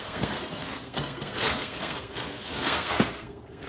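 Thin plastic bag crinkling and rustling in uneven bursts as a soft leather bag is pulled out of it, dying down briefly near the end.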